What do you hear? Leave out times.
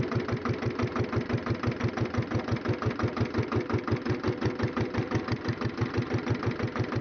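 Petter PAZ1 single-cylinder diesel engine running just after a hand-crank start, with a steady, even beat of firing strokes.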